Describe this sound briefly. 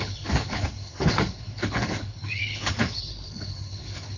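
Scattered knocks and thumps.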